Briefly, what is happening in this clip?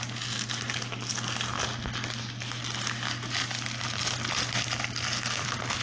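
Plastic packaging crinkling and rustling as it is handled: a padded bubble mailer and the clear plastic wrap around an e-cigarette tank.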